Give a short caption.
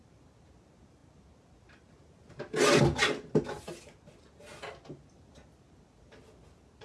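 Card being trimmed on a paper guillotine, with the card handled between cuts.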